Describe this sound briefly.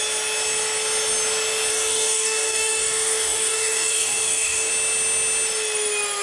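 NutriMill Classic electric grain mill running at full speed milling wheat berries: a loud, steady high whine.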